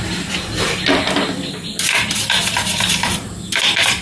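Light handling noises: scattered clicks, taps and rustles as a graphics card and small tools are handled, with a cluster about halfway through and a couple of sharper clicks near the end.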